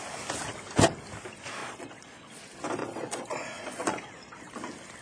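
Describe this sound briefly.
Hoop fishing net being hauled up over the side of a small boat: scattered knocks and clunks of the net's hoops against the boat, with swishes of net and water.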